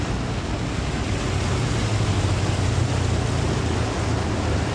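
Heavy rain pouring down in a steady hiss, with the low hum of motorcycles passing close on the wet road, strongest in the middle.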